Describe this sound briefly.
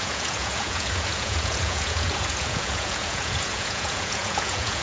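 Small mountain stream rushing over rocks into a pool.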